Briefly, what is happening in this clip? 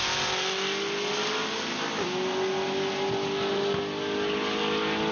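A car engine runs with a dense crackle.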